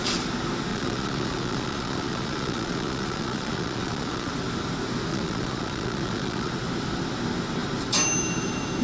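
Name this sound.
plastic wrapping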